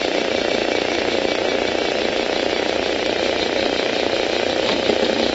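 Motor-driven Lego Technic plastic gear train running steadily, the gear teeth meshing in a fast, even ticking whir, with one slightly sharper click near the end.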